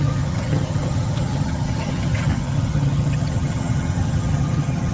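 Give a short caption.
1986 Oldsmobile Cutlass G-body's engine idling steadily, a low rumble that grows gradually louder.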